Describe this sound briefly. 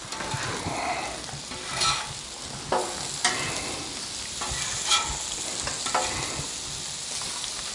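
Brussels sprouts and bacon sizzling on a Blackstone flat-top griddle as a metal spatula stirs and tosses them.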